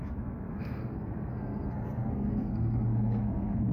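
Outdoor traffic: a motor vehicle's engine hum with steady low tones that grows gradually louder, as if a car is approaching or idling close by.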